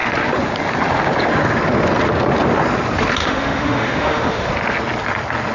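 Mountain bike riding downhill, heard through an action camera's microphone: wind buffeting the mic and the tyres rolling over dirt make a steady rush that builds to its loudest about two and a half seconds in. Sharp clacks from the bike over bumps come about half a second in, about three and a half seconds in and again near the end.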